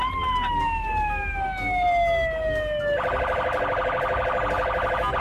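Police car siren: one long tone that rises quickly and then slides slowly downward, then about two and a half seconds in it switches abruptly to a fast, steady multi-tone pattern that breaks off briefly near the end. Low traffic rumble underneath.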